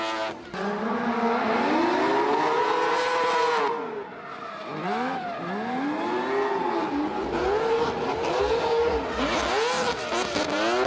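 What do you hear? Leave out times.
Rotary-engined drift cars revving hard, the engine pitch climbing and falling again and again as they slide, with tyres screeching on the tarmac.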